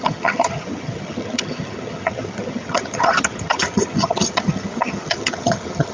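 Irregular sharp clicks and knocks of a handheld camera being picked up and carried, over a faint low steady hum.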